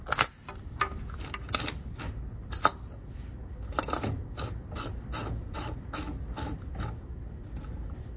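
Metal oil filter adapter parts clicking as the spin-on adapter, its threaded extension and lock washer are turned by hand onto an MGB engine block: a run of short, light clicks, about three a second.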